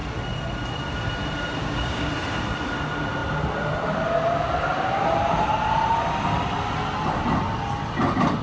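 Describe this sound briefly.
LA Metro Gold Line light-rail train moving past and speeding up, its traction motors giving a whine that rises in pitch over a low rumble of wheels on rail.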